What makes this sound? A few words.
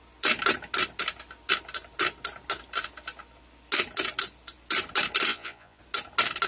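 measuring spoon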